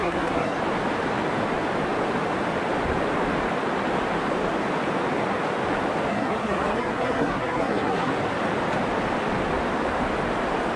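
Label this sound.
river rapids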